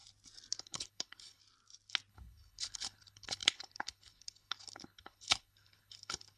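Clear plastic wrapper crinkling and tearing as it is peeled off sticky, crunchy foam-bead snow slime, with irregular sharp crackles and pops throughout.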